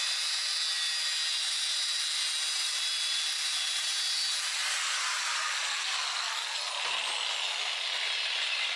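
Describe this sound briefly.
Steady grinding noise of a power tool, most likely an angle grinder working on steel.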